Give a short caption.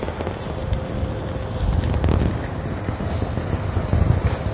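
Thick porterhouse steak sizzling on a charcoal mini grill over glowing briquettes, with occasional pops and crackles over a steady low rumble.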